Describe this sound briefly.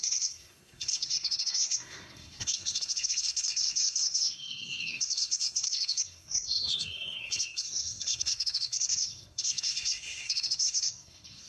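Male olive-backed sunbird singing hard: long bouts of rapid, high-pitched twittering trills with short breaks between them. A few runs of falling notes are mixed in, along with wing flutters.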